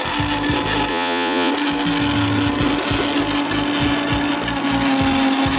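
Electric blender running steadily, a constant motor tone over a rushing noise.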